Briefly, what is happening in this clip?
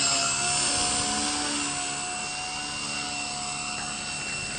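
Blade 130 X electric micro RC helicopter in flight: a steady high whine from its motors and rotors that wavers up and down in pitch as it manoeuvres.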